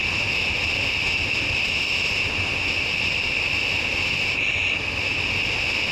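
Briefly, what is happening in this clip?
Wind rushing over the microphone and water hissing past a racing kiteboard at speed, with a steady high-pitched whine that swells briefly a few times.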